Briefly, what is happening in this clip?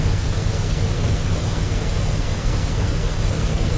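Steady hiss with a low electrical hum under it: the noise floor of the recording microphone, with no other sound.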